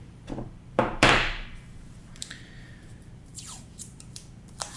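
Handling noise as the aluminium halo antenna and its coax are worked on at a wooden desk: a few knocks and rubbing sounds. The loudest is a sharp knock a little over a second in, followed by a short rasping tail.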